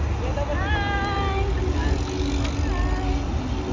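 Steady low rumble of wind and tyres on the microphone of a moving bicycle during a group ride. Voices call out about a second in and again around three seconds.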